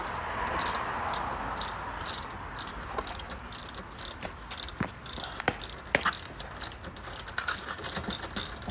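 Socket ratchet wrench clicking steadily, about two to three clicks a second, as a bolt on the car's underside is turned.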